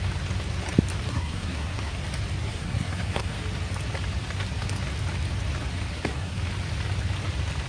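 Steady rain falling, an even hiss over a low rumble, with scattered drop ticks and one sharper tick about half a second in.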